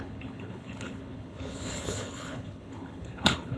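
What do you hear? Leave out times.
Close-miked chewing and biting of paneer momo and pasta, with irregular short mouth clicks and lip smacks.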